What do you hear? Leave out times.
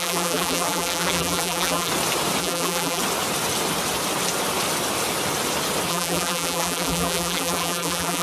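Steady rain falling, an even hiss of drops with no breaks or changes.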